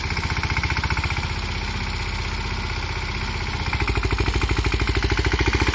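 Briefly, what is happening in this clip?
Mahindra 215 compact tractor's single-cylinder diesel engine running steadily with a fast, even beat as it pulls a small rotavator through the soil.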